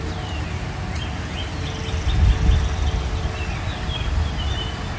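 Wind rumbling on the microphone, with birds chirping: a string of short, high-pitched, sliding chirps through most of the clip.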